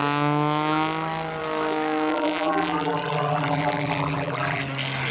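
Pitts S-2S aerobatic biplane's piston engine and propeller running at high power during an aerobatic pass, the pitch sagging and rising slightly as it maneuvers.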